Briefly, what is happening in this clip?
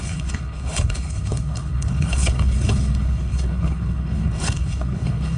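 Donkey hoof horn being pared with a wide, flat hoof-trimming blade pressed down against a wooden block: irregularly spaced, sharp, crisp cuts, a few louder than the rest, over a steady low rumble.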